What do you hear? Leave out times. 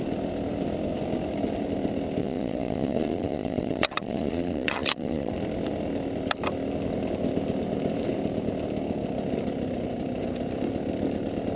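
KTM dirt bike engine running while riding a forest trail, its pitch rising and falling with the throttle.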